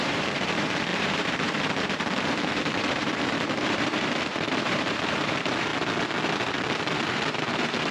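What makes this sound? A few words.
firecracker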